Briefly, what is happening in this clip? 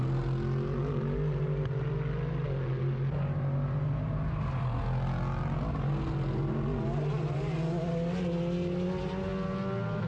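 Race cars' engines at full throttle as several cars pass one after another, the pitch climbing again and again as they accelerate through the gears. The sound is loud throughout, with overlapping engines.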